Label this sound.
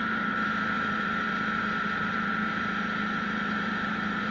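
motorcycle engine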